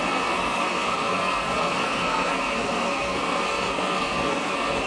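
Steady mechanical running noise with a constant whine and no changes or impacts.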